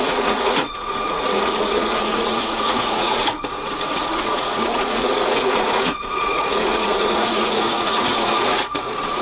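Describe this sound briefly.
Small electric motor and gears of a Bluetooth-controlled LEGO train locomotive whirring steadily as it runs along plastic track.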